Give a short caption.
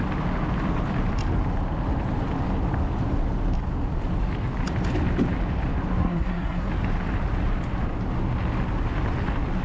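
Steady wind noise buffeting the microphone of a camera on a moving mountain bike, over the tyres rolling on a dirt path, with a few small clicks and rattles.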